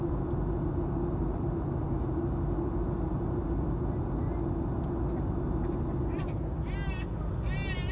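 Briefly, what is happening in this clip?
Jet airliner cabin noise beside the turbofan engine on descent: a loud, even rush of engine and airflow with a steady low hum running under it.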